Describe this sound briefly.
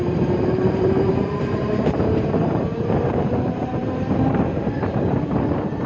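Mumbai suburban electric local train running, heard from beside the open doorway: a steady rush of wheels and air with a whine rising slowly in pitch as the train gathers speed, and scattered clicks of the wheels over the rails.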